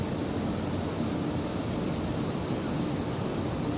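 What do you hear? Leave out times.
Steady, even roar of a steelworks blast furnace with a faint hum through it.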